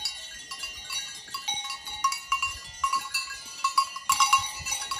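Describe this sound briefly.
Several livestock bells clanking and ringing irregularly as grazing animals move, the tones overlapping.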